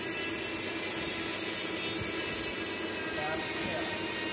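Steady mechanical drone of workshop machinery running, with faint voices in the background.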